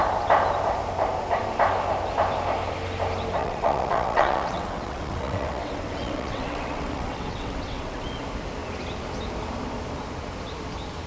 糯米橋, Guanxi Township, Hsinchu County - On the old bridge
On the old bridge, traffic sound, Bird call, The sound of the construction percussion, ambulance
Zoom H2n MS+XY